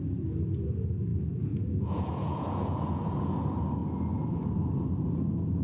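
Steady, loud, low rumbling noise. A brighter, hissier layer cuts in about two seconds in and drops out again near the end.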